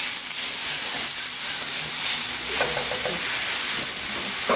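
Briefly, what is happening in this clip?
Chopped onion, garlic and parsley sizzling steadily in hot oil in a nonstick frying pan while they are stirred with a silicone spatula.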